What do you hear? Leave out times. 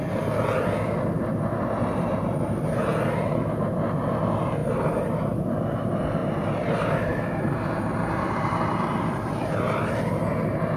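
Handheld torch flame burning with a steady rushing roar as it is swept over wet acrylic paint, hot enough to scorch the paint when held too close.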